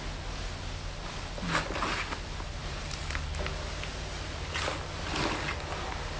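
Hands scooping and pressing chunky potting mix of pine bark and LECA clay pebbles around a plant's roots in a wire mesh pot: intermittent short dry rustles and crunches. Near the end the hands are rubbed together to brush off the mix.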